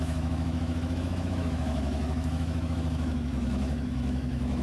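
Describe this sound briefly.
Engine of a 1953 International R-180 pickup running as the truck is driven slowly, heard from inside the cab, its speed rising and falling.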